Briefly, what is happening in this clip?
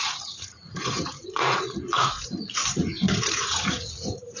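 A hand mixing cooked rice with thick curd in a stainless steel bowl: irregular wet, sticky strokes.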